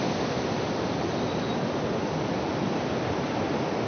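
Ocean surf breaking on a sandy beach: a steady, even wash of waves.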